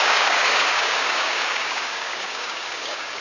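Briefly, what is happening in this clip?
Surf washing continuously over rocky shoals.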